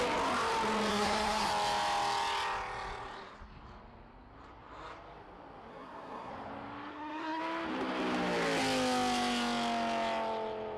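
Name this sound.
supercar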